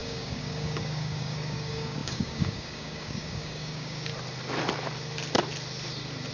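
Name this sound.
motor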